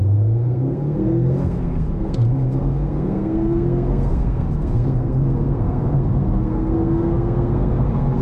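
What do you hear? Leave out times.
Subaru WRX STI's turbocharged flat-four, heard from inside the cabin, accelerating hard through the gears in Sport mode on a 0–60 mph run.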